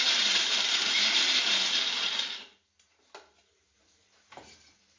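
Electric mixer grinder run in one pulse of about three seconds, grinding almonds, cashews and pistachios into powder, then cutting off. Two light knocks of the steel jar follow.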